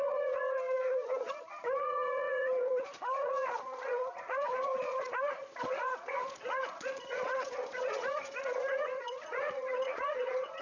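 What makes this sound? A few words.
beagle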